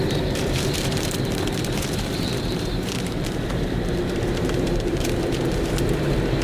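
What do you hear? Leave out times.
Steady road and engine noise heard inside a car on a wet highway, with scattered ticks of rain striking the windshield.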